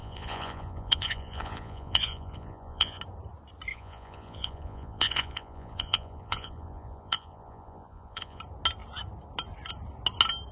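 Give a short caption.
A metal spoon clinking and scraping against a cut-glass bowl in many quick, ringing taps as dried barberries are scraped out into a frying pan.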